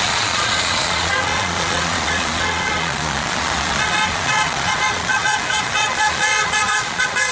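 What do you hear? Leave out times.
Heavy interstate traffic rushing by below, with car horns honking from passing drivers.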